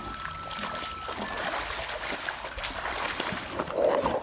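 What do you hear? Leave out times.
Pig wallowing in a mud puddle: wet mud splashing and squelching under its body.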